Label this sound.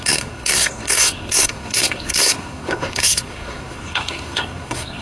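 ratchet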